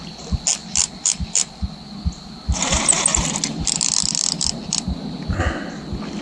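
Fishing reel ratcheting while a hooked carp is played on the line: single sharp clicks, then two stretches of fast clicking in the middle, then a few more clicks.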